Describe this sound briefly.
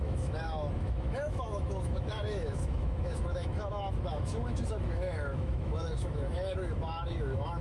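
A man talking over the steady low rumble of engine and road noise inside a moving truck's cab.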